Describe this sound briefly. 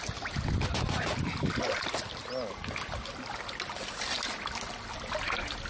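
Water sloshing around people wading waist-deep.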